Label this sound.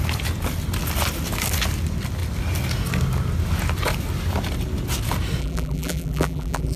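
footsteps on leaves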